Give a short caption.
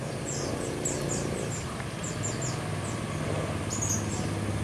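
A motor vehicle passes.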